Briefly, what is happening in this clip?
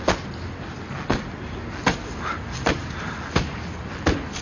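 A boot stomping repeatedly on a pumpkin, smashing it apart.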